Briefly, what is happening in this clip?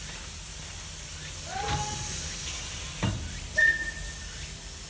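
A 1912 Baldwin steam tank locomotive standing with steam hissing steadily, and a few sharp knocks.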